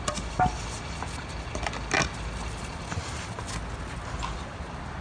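A dog trotting over snow-dusted ground with a stainless steel bowl in its mouth: light patter of paws, a sharp metallic clink with a short ring about half a second in, and a second clatter of the bowl about two seconds in.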